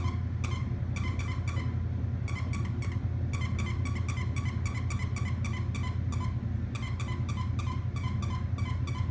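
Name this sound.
squeaky toy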